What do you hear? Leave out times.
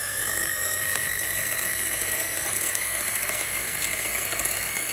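Elekta electric hand mixer running steadily, its beaters whisking eggs, milk and oil in a glass bowl. The motor gives a high whine that creeps slightly higher in pitch.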